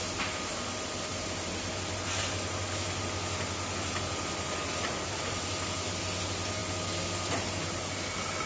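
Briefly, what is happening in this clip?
Liton MHZ1560AX600II automatic finger joint machine line running steadily: motors, belt conveyors and roller tables moving wood blocks, with a constant low hum and a few sharp clicks and knocks.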